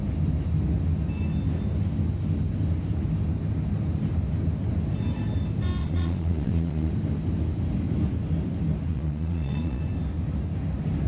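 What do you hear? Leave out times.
DC Streetcar heard from inside the car while it runs along the street: a steady low rumble of motors and wheels on rail, with a faint steady high whine and a few brief high-pitched sounds.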